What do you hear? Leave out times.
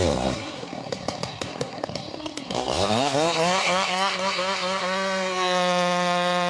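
Two-stroke chainsaw cutting into a large standing tree trunk to fell it, the engine's pitch rising and sagging as it works under load.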